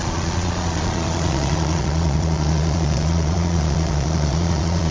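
Engine and propeller of a 1960 Cessna 210, heard from inside the cabin, running steadily as the plane moves on the ground. About a second in, the engine note steadies and grows slightly louder.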